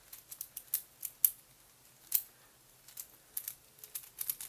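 Tiny 30 mm Mofang Jiaoshi 3x3 keychain speed cube being turned with quick finger flicks of the bottom (D) layer: faint sharp plastic clicks in an irregular series.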